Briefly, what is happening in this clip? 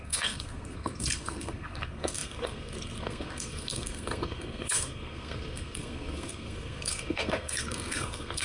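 Close-miked eating sounds: wet chewing, smacking and sticky mouth clicks while eating braised pork hock.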